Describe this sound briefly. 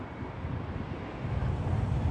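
Jet noise from an Airbus A350's turbofan engines as it lands and rolls out on the runway, with wind on the microphone.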